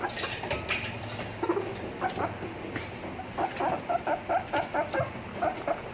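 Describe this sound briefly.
Abyssinian guinea pigs chewing lettuce.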